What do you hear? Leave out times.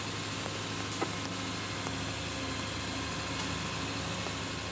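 A truck engine idling steadily: a constant low hum under a continuous hiss, with a couple of faint ticks.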